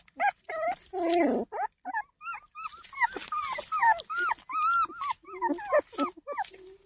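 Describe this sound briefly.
Newborn puppies whimpering and squealing in many short, high cries that rise and fall.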